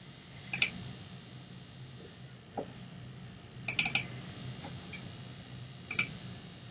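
Computer mouse clicking: three quick double-clicks, about a second in, about four seconds in and just after six seconds.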